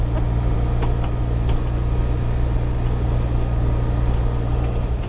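Motorcycle engine running at a steady speed, a constant drone with no change in pitch, over road and wind noise.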